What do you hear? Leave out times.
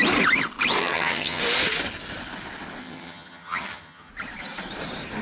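Electric Arrma Kraton RC monster truck driving in soft, wet snow.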